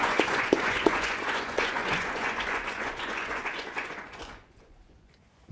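Audience applauding, dense clapping that fades out about four seconds in.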